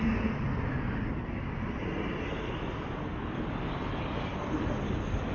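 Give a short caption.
Steady traffic noise from a busy city road.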